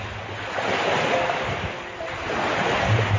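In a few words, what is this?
waves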